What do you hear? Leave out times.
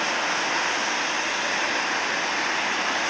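Boeing 777's twin Pratt & Whitney PW4000-series turbofans running at low power as the airliner slows and taxis: a steady jet rumble with a droning mid-pitch tone.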